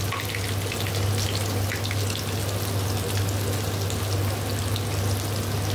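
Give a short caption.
Flour-coated chicken leg piece deep-frying in hot oil just after being lowered in: a steady sizzle with many small crackles and pops. A steady low hum runs underneath.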